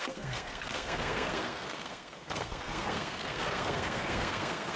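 Plastic lumber wrap rustling and crinkling as it is pulled back off a pile of wooden blocks, with a few sharper crackles.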